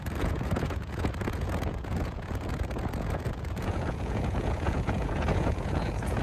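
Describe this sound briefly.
Wind buffeting the phone's microphone in a moving car, over a steady rumble of road and engine noise.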